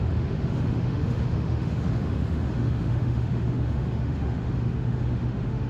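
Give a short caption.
Steady rumble and low hum of Kelana Jaya Line light metro trains (Bombardier Innovia ART) at a station, with busy station noise mixed in.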